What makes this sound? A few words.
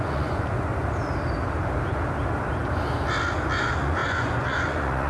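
bird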